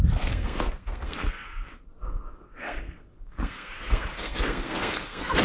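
A person walking through dry cover: irregular footsteps and brush rustling, busiest in the last couple of seconds, with breathing.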